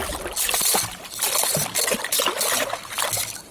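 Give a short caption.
Hooked piranha thrashing at the water's surface beside a boat: a run of splashes and sloshing water.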